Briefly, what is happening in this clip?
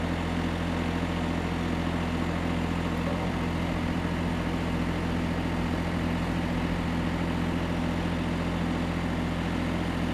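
Small petrol engine of a Woodland Mills portable bandsaw mill idling steadily with no log being cut, a constant low hum.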